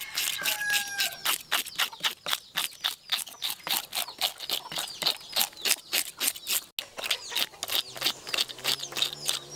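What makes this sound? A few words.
fish scaling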